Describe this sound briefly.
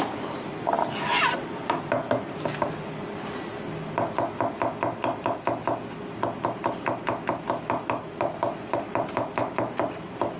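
Chef's knife slicing garlic cloves on a plastic cutting board.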